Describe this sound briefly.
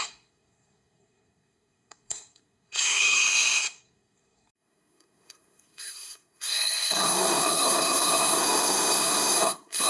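Cordless drill with a homemade sandpaper drum attachment. It starts with faint handling clicks.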